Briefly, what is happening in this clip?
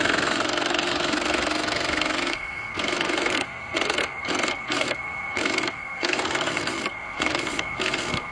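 Handheld electric starter cranking the nitro engine of an Align T-Rex 600 Nitro Pro RC helicopter through the top of the main shaft.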